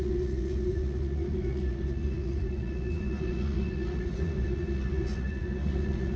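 Freight train's covered hopper cars rolling past: a steady, heavy rumble of steel wheels on the rails, with a steady whining tone running through it.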